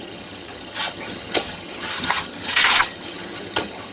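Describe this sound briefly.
Scattered clicks, taps and rustling of metal duct pipe being handled and fitted overhead.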